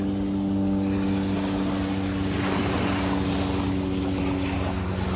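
An engine drones steadily: a low hum with several steady overtones that holds unchanged, over a faint even rush of noise.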